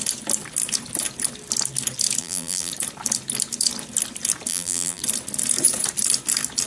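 A cat's tongue rasping over another cat's fur in quick, repeated licks, several short rasps a second, close to the microphone.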